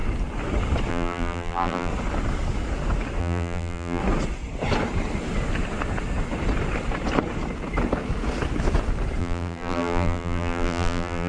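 Wind buffeting the microphone while a mountain bike rolls along a dirt singletrack, with tyre noise over dirt and leaves and a few short knocks and rattles from the bike over bumps.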